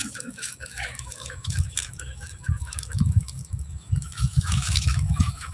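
A dog biting and gnawing on a dry stick: scattered crunching and cracking clicks, mixed with irregular low thumps.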